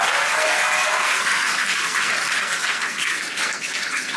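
A crowd applauding, the clapping slowly dying away.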